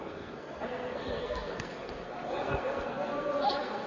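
A boxing hall during a bout: voices calling out from ringside, with dull thuds from the boxers moving and punching on the ring canvas. A short, louder sound comes near the end.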